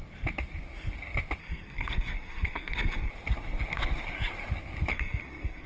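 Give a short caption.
Skateboard wheels rolling over asphalt and concrete: a rough, steady rumble broken by frequent clicks and knocks.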